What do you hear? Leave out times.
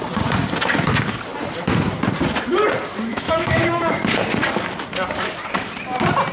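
Live sound of a pick-up basketball game on an outdoor paved court: players' voices calling out, and a basketball bouncing on the paving in sharp, irregular knocks.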